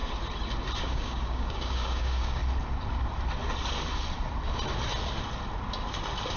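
Wind noise on the microphone over a steady low rumble, with a brief splash in the water about three and a half seconds in.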